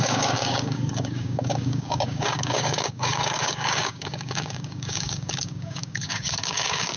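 Thin plastic tire wrapping being slit and torn open with a knife, crinkling and crackling in quick irregular clicks, over a steady low hum.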